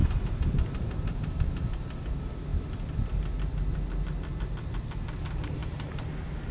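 John Deere 4045 four-cylinder diesel of a generator set running steadily, a constant low drone with a light rapid ticking over it.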